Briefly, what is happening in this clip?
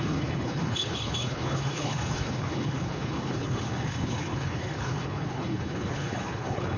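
Steady engine and road noise of riding through dense traffic, with vehicle horns tooting.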